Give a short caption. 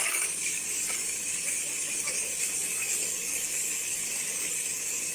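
Water boiling steadily in a stainless-steel idli steamer, a constant hiss.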